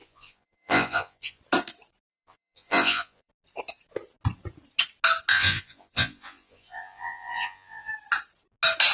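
Metal spoon and fork clinking and scraping against a glass bowl while eating, a string of sharp, uneven clinks.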